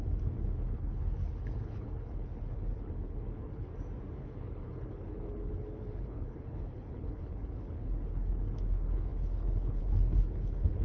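Steady low rumble of road and engine noise heard from inside a moving car's cabin. It grows louder about two-thirds of the way through.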